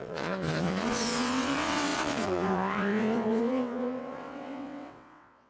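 Car engine revving up after a couple of sharp cracks and holding at high revs, its pitch wavering, then fading out over the last couple of seconds.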